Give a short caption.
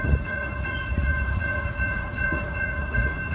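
Covered grain hopper cars of a freight train rolling past at close range: a steady low rumble of wheels on rail with sharp clanks now and then.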